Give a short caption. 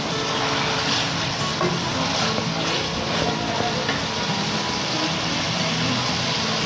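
Minced meat (keema) sizzling in oil in a steel wok while it is stirred with a wooden spatula.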